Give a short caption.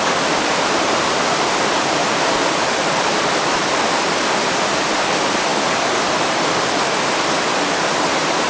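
Fast-flowing river water rushing, a steady unbroken hiss with no change in level.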